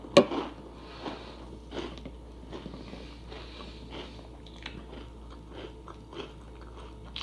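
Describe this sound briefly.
Someone chewing and crunching food close to the microphone: a string of short crunches.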